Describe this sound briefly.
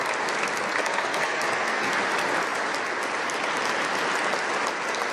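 A concert audience applauding: dense, steady clapping that holds at an even level throughout.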